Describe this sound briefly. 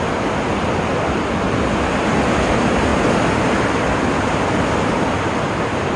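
Waves breaking on a freshwater lake beach.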